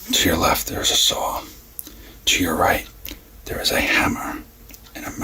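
A man whispering close to the microphone in several short phrases with pauses between them.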